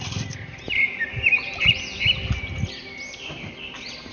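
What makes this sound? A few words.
bird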